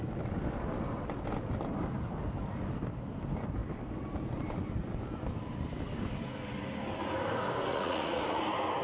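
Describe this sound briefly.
Ride on the Dark Coaster indoor roller coaster heard from a rider's seat: a loud, steady rumble of the train running on the track, with riders' voices calling out at several points.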